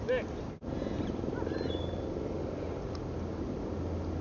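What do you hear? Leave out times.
Steady open-air background noise with a low rumble.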